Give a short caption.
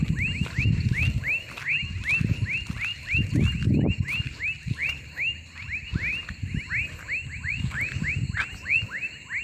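Night-time animal chorus.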